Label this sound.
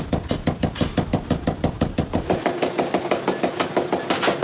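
hammering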